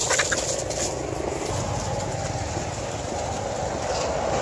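Steady low rumbling noise, even throughout, with no distinct barks or voices.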